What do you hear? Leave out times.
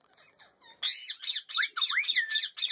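Indian ringneck parakeet calling.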